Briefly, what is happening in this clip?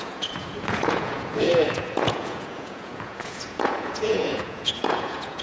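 Tennis rally.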